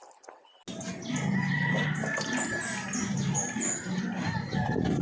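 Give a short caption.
Chickens calling in the background, with a rooster crowing among them and short high chirps of small birds.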